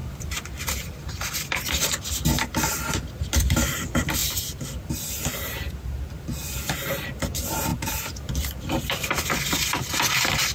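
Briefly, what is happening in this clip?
A sheet of A4 paper being folded by hand into a paper airplane: faint, intermittent rustling and rubbing as the folds are pressed and creased with the fingers, with scattered short clicks and taps.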